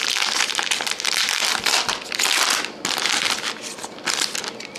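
Foil wrapper of a trading-card pack crinkling in a run of short crackles as it is opened by hand and the cards are pulled out.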